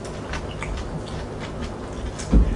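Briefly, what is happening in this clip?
Table eating sounds: a spoon and chopsticks clicking against bowls and the wet sound of a spoon working through seaweed soup with rice mixed in.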